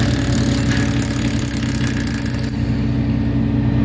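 An engine idling steadily, with a hiss over it that stops about two and a half seconds in.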